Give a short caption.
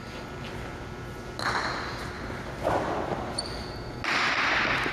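Jai alai pelota striking the fronton walls and floor in a rally.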